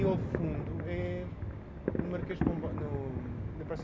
São Jorge de Arroios, Portugal - Fireworks in Lisbon - new year 2014
new year 2014, lisbon, fireworks, people yelling, recorder H4n